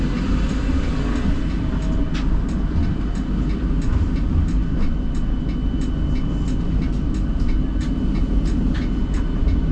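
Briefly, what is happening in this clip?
Siemens Combino tram running, heard from the driver's cab: a steady low rumble with scattered sharp clicks and knocks.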